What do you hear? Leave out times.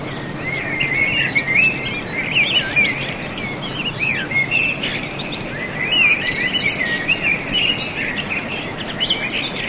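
Several small birds chirping and twittering without a break, many quick overlapping notes sliding up and down in pitch.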